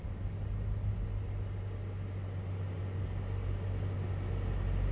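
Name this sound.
road vehicle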